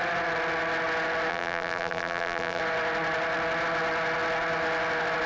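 FPV racing quadcopter's brushless motors (DYS Samguk 2300KV) and propellers whining steadily in flight, loud and close to the onboard camera's microphone. The pitch holds nearly level with slight wavering.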